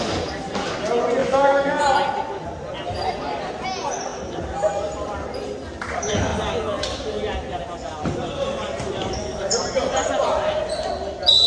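Basketball game sounds in a large gym: a ball bouncing on the hardwood with indistinct voices of players and spectators echoing around the hall. A brief high-pitched tone sounds near the end.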